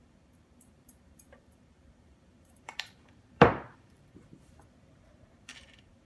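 Light clicks of a spoon against a small cup of Nutella, then one sharp knock on the tabletop about three and a half seconds in, the loudest sound. A brief rustle follows near the end as the wonton wrapper is handled for folding.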